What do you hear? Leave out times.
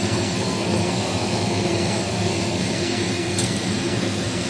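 Steady whirring hum over a rushing hiss, like a kitchen fan running, unchanging throughout, with a few light clicks.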